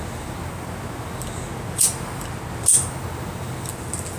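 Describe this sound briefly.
A tobacco pipe being relit with a disposable lighter and puffed: a few sharp little clicks and pops, four of them distinct and spread out, over a faint steady low hum.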